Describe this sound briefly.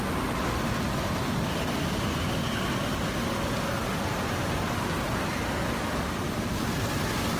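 Steady rushing and splashing of water from water-park fountains and falling water features, with faint voices in the background.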